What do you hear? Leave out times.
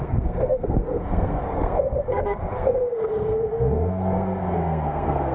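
UAZ-469 off-road vehicles' engines revving hard under load, their pitch rising and falling again and again.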